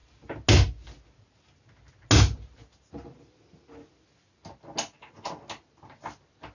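Plastic cover caps snapped onto the arms of concealed cup hinges: two sharp clicks about a second and a half apart, then a run of faint light clicks and handling from about four and a half seconds in.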